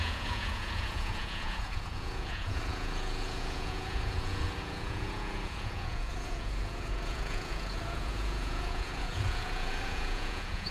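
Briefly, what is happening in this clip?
Go-kart engine heard from the driver's seat.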